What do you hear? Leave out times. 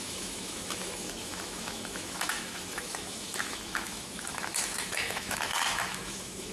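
Small plastic connector housings clicking and clattering as gloved hands sort through a plastic compartment organizer box.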